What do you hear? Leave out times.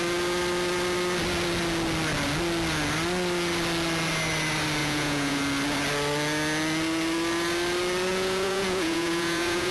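Aprilia Extrema 125's two-stroke single-cylinder engine at racing speed, its pitch climbing and falling repeatedly as the bike accelerates and slows for corners, with quick breaks at the gear changes. Wind rush over the onboard microphone runs underneath.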